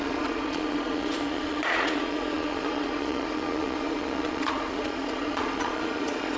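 Steady hum of a running IBM XT 5160 PC, its power-supply fan and hard drive spinning, with a few sharp clicks and knocks from drive brackets and ribbon cables being handled, the loudest about one and a half seconds in.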